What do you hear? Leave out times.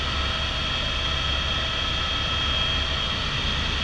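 Airbus AS350/H125 Écureuil helicopter in steady cruise, heard from inside the cabin: a constant high turbine whine over the low drone of the rotor and engine.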